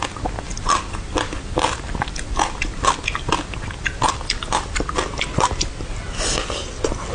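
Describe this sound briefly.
Frozen shaved ice set with passion fruit pulp and seeds being bitten and chewed close to a clip-on microphone: a dense, continuous run of sharp crunching cracks.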